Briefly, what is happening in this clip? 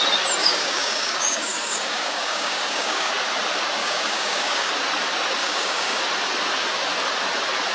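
Mountain stream running over small rocky cascades: a steady rush of water.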